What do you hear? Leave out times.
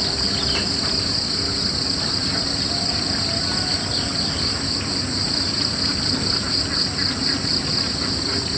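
Steady chorus of insects trilling in a fast, even pulse, high-pitched and continuous, with a few faint short chirps now and then.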